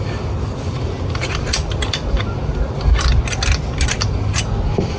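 Small, sharp metallic clicks and taps of gearbox gears and shafts being fitted by hand into a Suzuki RM85 crankcase half, irregular for a few seconds from about a second in.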